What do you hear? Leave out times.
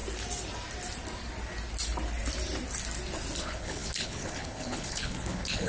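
Close-up eating sounds of a person eating khichdi by hand: chewing, with many short wet mouth clicks and smacks, and soft squishing as fingers mix the rice and fried vegetables.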